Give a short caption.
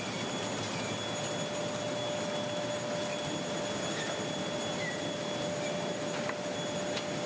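Steady din of cabbage-washing machinery: churning, air-bubbled water in stainless wash tanks and running conveyors, with a steady whine running through it.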